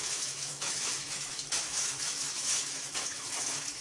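Plastic wrappers of disposable hand warmers being torn open and crinkled one after another: a steady run of rustling with several sharp tears.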